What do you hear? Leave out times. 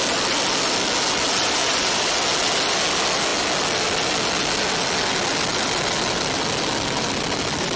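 Long March 3B/E rocket's engines firing through ignition and liftoff: loud, steady exhaust noise.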